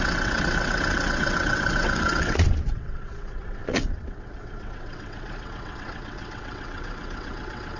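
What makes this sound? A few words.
truck engine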